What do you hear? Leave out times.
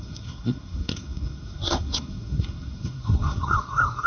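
A person chewing and eating grilled fish by hand, with soft mouth noises and small clicks.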